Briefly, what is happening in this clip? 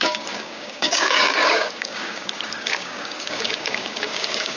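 A metal ladle stirring and scooping thick chicken curry in a metal cooking pot: a handful of separate, irregularly spaced scrapes and clinks against the pot, with wet sounds of the gravy.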